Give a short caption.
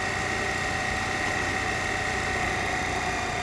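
Suzuki V-Strom DL1000's V-twin engine running steadily as the motorcycle rides along a gravel road.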